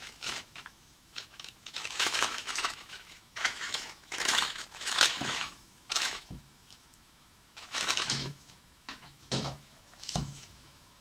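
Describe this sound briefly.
Dry, papery rustling and crinkling in irregular bursts as hands handle dried Chinese lantern (physalis) husks and other dried craft materials on a newspaper-covered table, with a few soft knocks.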